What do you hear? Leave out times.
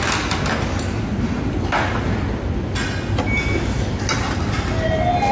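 Metal fork and chopsticks clinking against stoneware plates and bowls over a steady background clatter.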